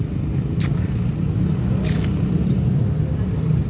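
Steady low outdoor rumble, with two brief hissing sounds about one second and two seconds in.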